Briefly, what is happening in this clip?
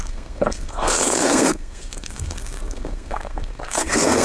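Close-miked eating sounds: biting into a glazed grilled eel and taking in and chewing spicy noodles.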